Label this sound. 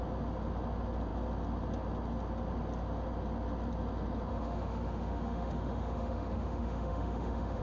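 ambient noise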